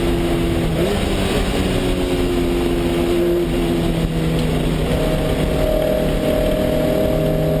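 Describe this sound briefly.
Lotus race car's engine heard from inside the cockpit, accelerating hard, its pitch climbing slowly through long stretches with a few quick gear changes, over a haze of wind and road noise.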